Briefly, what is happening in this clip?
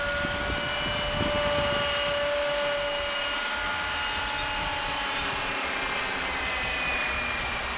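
RC nitro helicopter's O.S. 50 Hyper two-stroke glow engine with a Hatori performance muffler running in flight: a steady high-pitched whine whose pitch dips and climbs again several times as it manoeuvres.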